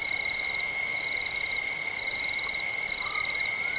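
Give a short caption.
Night chorus of frogs and insects at the water's edge.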